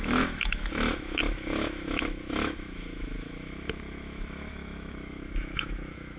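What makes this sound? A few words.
ATV engine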